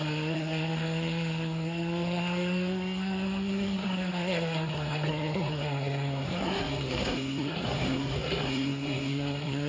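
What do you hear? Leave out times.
Dirt-track race car's engine heard from inside the cockpit under racing load.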